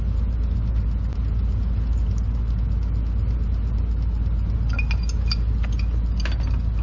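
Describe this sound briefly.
Scattered metal clinks and knocks of pipe wrenches and black-iron gas fittings as a gas dirt leg is threaded together at a water heater, some ringing briefly, over a steady low rumble.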